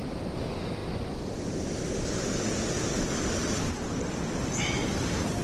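Fast river water rushing over rocks, a steady loud rush, with wind buffeting the microphone.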